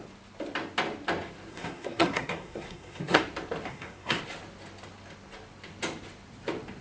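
Irregular light clicks and knocks of plastic and metal as a washing machine door lock is held in place and screwed back onto the front panel.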